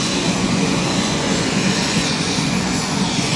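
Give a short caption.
Lockheed C-130 Hercules turbine engines running steadily: an even rushing hiss with a faint high whine over a low hum.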